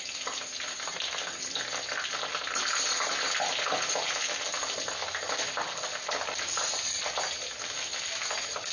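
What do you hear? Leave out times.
Whole spices sizzling in hot mustard oil in a kadai, stirred with a steel spatula that scrapes and clinks against the pan.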